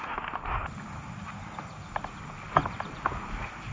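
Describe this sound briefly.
Soft footsteps through grass and weeds with rustling gear, a few irregular dull thuds and light ticks.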